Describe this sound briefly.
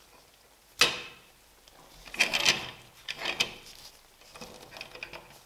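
Wheels being fitted to a plastic 1/18 model car chassis on a wooden board. Two sharp clicks.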